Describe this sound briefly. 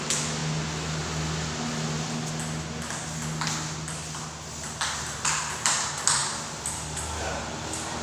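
Table tennis rally: the celluloid ball clicking sharply off paddles and the table.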